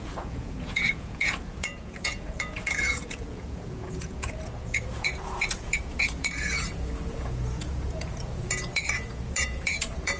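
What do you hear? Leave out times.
Metal spoon clinking and scraping against a plate while someone eats, in quick irregular clicks that come in clusters with short pauses.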